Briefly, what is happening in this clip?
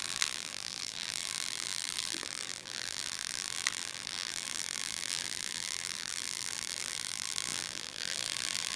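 LEGO Technic trial truck's Power Functions large motor and plastic gear drivetrain whirring as it drives. The whirr breaks off briefly several times, where the motor stops and starts again.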